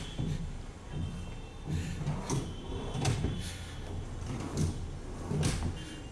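Several sharp knocks and clicks from a hand handling a white cabinet, over a steady low rumble.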